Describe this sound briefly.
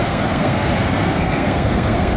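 Surf breaking on a sandy beach, a steady rush of waves washing in.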